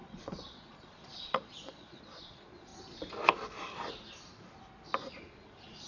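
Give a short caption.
A kitchen knife cutting peeled potatoes on a wooden cutting board: irregular sharp knocks of the blade on the board, with birds chirping.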